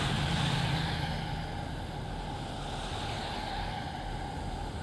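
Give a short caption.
Vehicle traffic in the rain.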